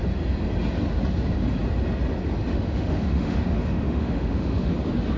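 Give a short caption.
A mixed freight train's cars rolling past close by: a steady rumble of steel wheels on the rails.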